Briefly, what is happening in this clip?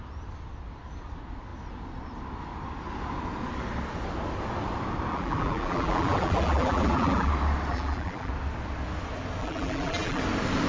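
Road traffic: several vehicles, among them a minibus, driving past one after another, the engine hum and tyre noise swelling and fading with each pass.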